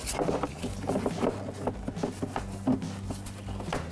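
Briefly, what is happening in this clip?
A 2007 Mazda 3's hard plastic battery cover knocking and clicking as it is worked down over the battery, its plastic ears being fitted into their guides: a scattered series of sharp taps.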